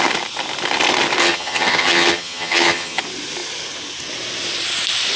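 Metal straw worked up and down through the lid of a plastic tumbler, making crackly, scraping rustles for about three seconds. There is a sharper click near the end of the rustling and a single short tick about five seconds in.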